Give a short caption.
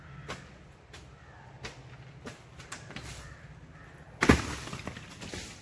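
Coconut harvesting at the top of a palm.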